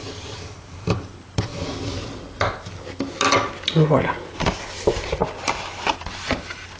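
Card stock being handled and folded along its scored creases: scattered light taps, rustles and a few sharper clicks against the table.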